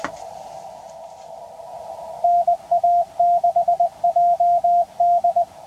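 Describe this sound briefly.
Morse code (CW) tones from a ham radio transceiver on 40 meters, keyed on and off over the hiss of a narrow CW filter.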